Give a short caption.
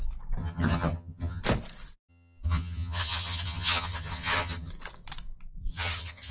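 Foil wrappers of Panini Prizm trading-card packs crinkling and tearing as the packs are handled and ripped open. The sound comes in three spells, cut by short silences.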